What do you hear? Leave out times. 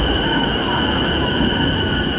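E233-series electric train standing at a station platform, its electrical equipment giving a steady high whine over station rumble.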